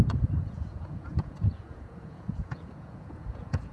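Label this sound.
wind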